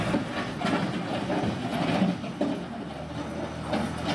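A motor vehicle's engine running steadily, with a few scattered short knocks and rustles over it.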